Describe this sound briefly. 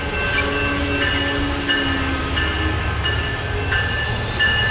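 Amtrak passenger train led by a Siemens SC-44 Charger diesel-electric locomotive sounding its horn.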